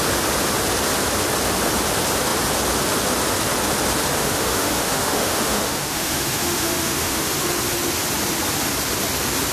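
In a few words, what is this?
noise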